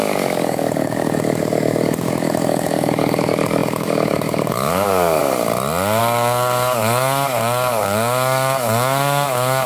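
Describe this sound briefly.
Two-stroke chainsaw ripping lengthwise through a mango log.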